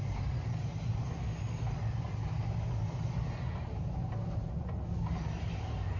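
Man-made volcano show erupting, a deep steady rumble as fireballs flare from the lagoon, with a hiss of noise over it.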